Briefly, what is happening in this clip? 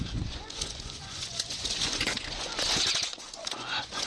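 Airsoft guns firing full-auto bursts, a rapid clicking rattle of shots.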